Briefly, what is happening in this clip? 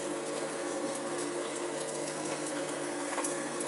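Aquarium water trickling and bubbling steadily from the tank's filtration, with a steady hum underneath.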